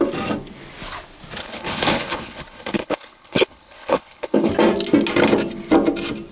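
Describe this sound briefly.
Split kindling sticks knocking and clattering against one another and the metal firebox of a wood stove as they are stacked by hand to build up a small, freshly lit fire.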